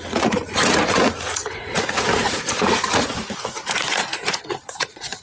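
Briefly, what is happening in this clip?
Rummaging through things by hand: an irregular run of rustles, taps and small knocks as objects are moved about while searching for a packet.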